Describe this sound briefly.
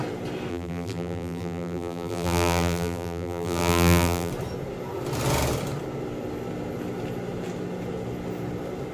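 Industrial sewing machine with a steady motor hum, stitching tape binding onto a blue vinyl sheet in three short runs.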